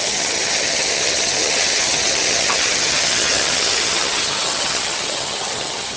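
Water rushing and splashing at a water wheel: a steady hiss that swells a little in the middle and fades near the end.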